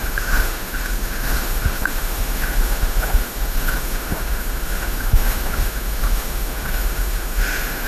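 Tandem kayak under way: paddle blades dipping and splashing, with water washing along the hull as a steady hiss, punctuated by small splashes.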